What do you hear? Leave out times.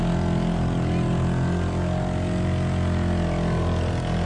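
A Honda four-stroke bumper-boat motor running steadily close by, with the motors of other bumper boats running around it.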